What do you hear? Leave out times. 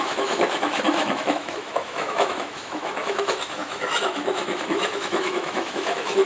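Hand-held equine dental rasp (float) filing a horse's teeth in quick back-and-forth scraping strokes, rounding off the tooth edges.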